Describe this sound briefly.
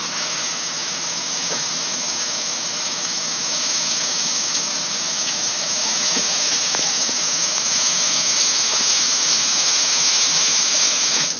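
Water sprayed from a hose onto a metal gas grill, splattering steadily.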